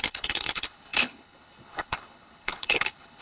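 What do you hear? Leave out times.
Metal spoon clinking and scraping against small dishes while ingredients are spooned out into a mixing bowl: scattered sharp clinks in short clusters, with quiet gaps between them.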